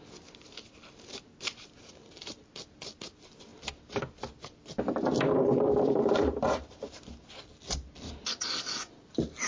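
Small brass wire brush scrubbing fouled spark plugs: quick scraping strokes and clicks, with a louder stretch of fast brushing about four and a half seconds in. A short hiss of aerosol cleaner spray near the end.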